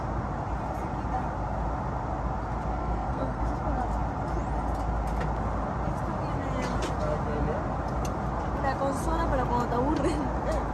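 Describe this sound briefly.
Steady cabin noise of an airliner in flight, engine and airflow noise with a strong low rumble that does not change.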